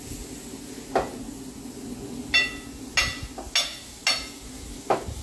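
Burgers being laid on a gas barbecue's metal grill grates: six sharp knocks over a faint steady hiss. Four are bright and ringing, coming in quick succession past the middle, and two are duller thuds, one early and one near the end.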